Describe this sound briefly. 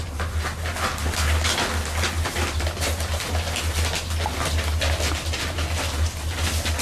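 Cotton de Tulear puppies scampering and playing: many small, irregular clicks and scratches of claws and paws on tiles, newspaper and blanket, over a steady low hum.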